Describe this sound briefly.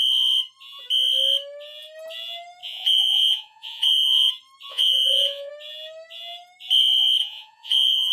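Fire alarm system in alarm. A Wheelock Exceeder horn sounds in temporal code-3 pulses and a Wheelock EHEL1 horn in fast march-time pulses.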